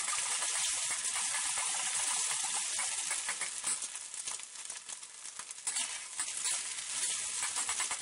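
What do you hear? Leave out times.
A few quiet clinks and knocks.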